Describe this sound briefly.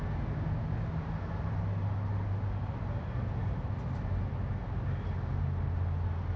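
Semi truck's diesel engine idling with a steady low hum, a few faint ticks over it.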